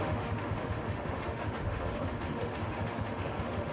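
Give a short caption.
A blowlamp burning with a steady roar, with voices and an engine running in the background.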